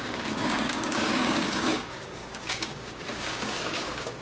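A knife blade slicing through the packing tape on a cardboard box, a rasping scrape lasting about two seconds, followed by lighter taps and rustles of the cardboard being handled.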